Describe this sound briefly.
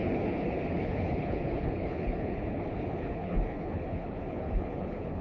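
Ocean surf breaking and washing up a sandy beach: a steady rush of water.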